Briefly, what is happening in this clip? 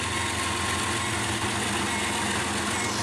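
CSX GE ES40DC diesel-electric locomotive passing close by.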